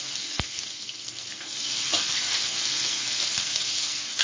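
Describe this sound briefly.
Indian lettuce stir-frying in hot oil in a wok: a loud sizzle, with a metal spatula scraping and clicking against the pan as the leaves are tossed.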